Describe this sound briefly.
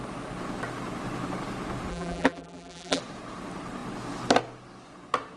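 Plastic-bodied Takada waffle maker being handled and set down on a marble tabletop: four sharp knocks and clacks over a steady background hum.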